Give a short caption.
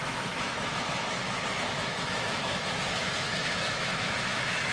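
Heisler No. 6, a geared steam locomotive, working a train of open excursion cars, its exhaust and running gear a loud, dense, steady rumble.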